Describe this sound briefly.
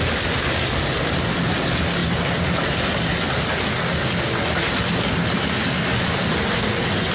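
Bachmann Ivatt 2MT OO gauge model tank locomotive on a test run after a drivetrain repair, pulling wagons round the track: a steady low motor hum with a fine, continuous clicking rattle of small wheels on the rails.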